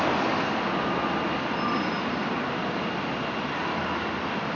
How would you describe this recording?
On Friday, September 9, 2022, at 12:00 pm, various church bells across the UK sounded off in tribute to the death of Her Late Majesty Queen Elizabeth ll, following her passing on September 8th, 2022. The recording took place on the front lawn of the Lanyon Building, the main building of Queen’s University Belfast, which also brought its main flag down to half-mast position. Sounds of daily life can be heard, ranging from cyclists, pedestrians, motor and emergency vehicles, birds, pedestrian crossings, and other local sounds in the area. The Church Bells were subtle and found gaps in the environmental soundscape to emerge and be heard. Each varied in duration, loudness, and placement in the listening experience. The bells mark a time of respect, change, and remembrance after a 70-year reign from the late Queen.